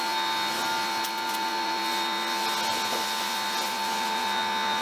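Teande 2300 PSI electric pressure washer running under load while spraying: a steady motor-and-pump whine with several held tones over the hiss of the water jet.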